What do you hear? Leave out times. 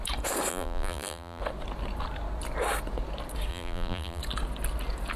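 Close-miked slurping of saucy noodles.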